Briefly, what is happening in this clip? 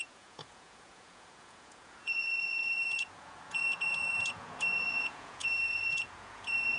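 Multimeter continuity beeper sounding a series of single high-pitched beeps of uneven length, each marking the brake light switch's contacts closing as they are probed.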